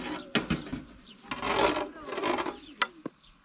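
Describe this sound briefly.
Thin wooden rolling pins knocking and clicking against low wooden boards as dough is rolled out very thin, in irregular sharp taps.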